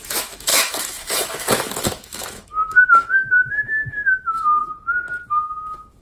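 A trading-card pack wrapper crinkling and tearing open for about two and a half seconds, then a person whistling a short wavering tune.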